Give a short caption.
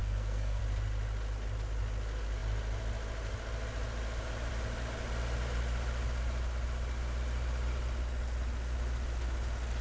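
The diesel engine of a 1977 Mercedes 206D van running steadily on the move, heard from inside the cab as a loud, even, low drone.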